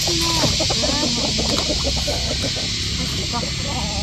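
Chickens clucking faintly: scattered short, arching calls over a steady background hiss.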